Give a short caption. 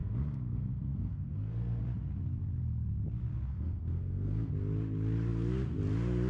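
ATV engine running under way, its pitch rising and falling repeatedly as the throttle is worked.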